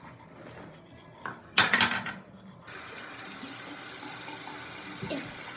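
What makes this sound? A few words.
water tap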